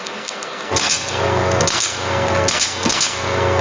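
A steady motor-like hum with sharp clicks in pairs, about three pairs, roughly once a second, while a bolt is worked into a threaded insert in a plywood arm.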